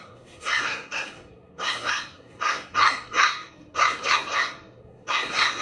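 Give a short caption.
A dog barking over and over in short, sharp barks that come in quick runs of two or three.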